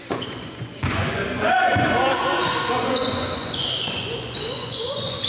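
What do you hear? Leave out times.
Basketball game on a hardwood gym floor.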